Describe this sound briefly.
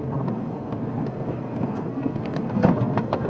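Open safari vehicle driving along a rough dirt track: steady engine and road noise with frequent knocks and rattles from the bumps.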